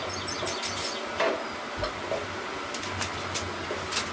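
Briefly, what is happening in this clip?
Scattered clunks and taps of sheet-metal engine tin being handled and pressed into place: an aftermarket fan shroud being seated on an air-cooled VW engine.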